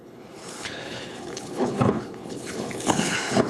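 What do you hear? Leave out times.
Hands grabbing and squishing wet ground sausage meat in a bowl.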